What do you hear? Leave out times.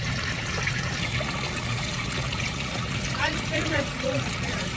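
Steady trickle of running pond water, with a low steady hum underneath.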